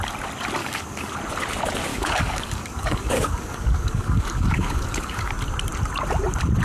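Water splashing and sloshing, with scattered sharp knocks and a few low thumps.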